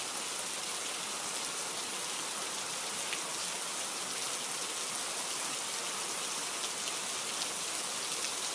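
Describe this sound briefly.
Heavy rain pouring steadily: a dense, even hiss with scattered ticks of drops.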